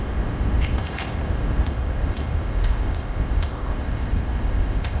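Computer mouse clicking about eight times at irregular intervals, some clicks in quick pairs, over a faint steady low hum.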